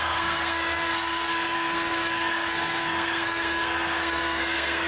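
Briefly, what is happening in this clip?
Mastercraft heat gun running steadily, a constant fan whine over a rush of hot air, as it heats an aftermarket headlight's seal to soften it for prying the lens off.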